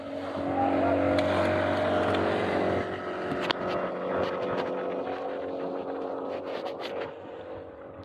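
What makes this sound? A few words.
motorboat engine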